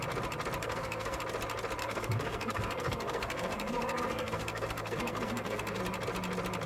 Dorfstraße, Rheinsberg, Deutschland - Treckertreffen Zechow 2022
Treckertreffen Zechow 2022